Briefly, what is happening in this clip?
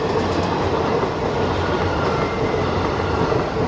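Passenger express train of ICF coaches passing close by at speed, wheels clacking over rail joints in a steady loud rumble.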